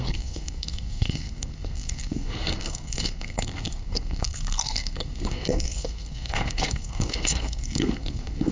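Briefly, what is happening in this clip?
Close-miked biting and chewing of a lump of chalk clay: many sharp, crisp crunches one after another.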